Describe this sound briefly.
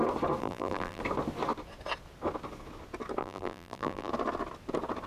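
Small screwdriver driving wing screws into a model aeroplane, the screw threads scratching and creaking as they turn, in about four short bursts with brief pauses between.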